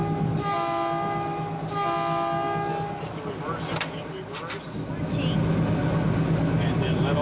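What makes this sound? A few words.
train horn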